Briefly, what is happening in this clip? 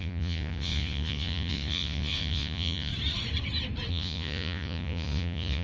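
A flock of gulls calling, many short overlapping squawks, over a steady low background rumble.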